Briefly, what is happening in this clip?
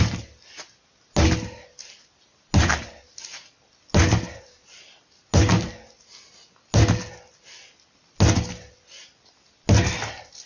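Sledgehammer striking a stack of rubber tyres.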